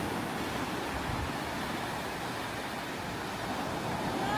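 Small waves washing up over a sandy beach: a steady surf hiss.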